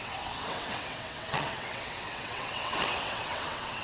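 Electric radio-controlled cars running on a clay track, their motors giving a high whine that shifts in pitch as they speed up and slow down. A single thump comes about one and a half seconds in.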